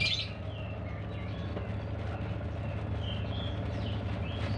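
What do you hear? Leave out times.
Small birds chirping and calling again and again, over a steady low hum.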